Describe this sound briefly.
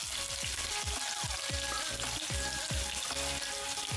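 Boiled buffalo intestine pieces frying in hot oil, a steady sizzle that starts suddenly. A low, regular thudding beat runs underneath.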